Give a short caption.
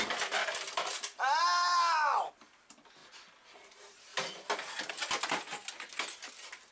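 Metal frame and console parts of a broken home treadmill clanking and clinking as they are handled, in a run of sharp knocks and rattles.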